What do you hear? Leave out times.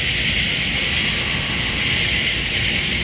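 Steady evening insect chorus, an even high hiss without breaks, over a low rumble.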